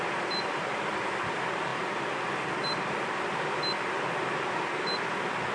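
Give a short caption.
Short high-pitched beeps from the keypad of a DeepJoint T200 battery strapping tool as its buttons are pressed, eight in all at irregular spacing, over a steady hiss.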